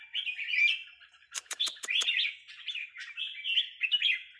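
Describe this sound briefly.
Caged red-whiskered bulbuls of the Burmese strain singing, one short chattering phrase after another with brief pauses between.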